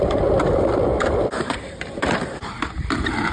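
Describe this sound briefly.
Skateboard wheels rolling over concrete, with many sharp clacks and knocks as the board is popped, lands and strikes ledges during tricks.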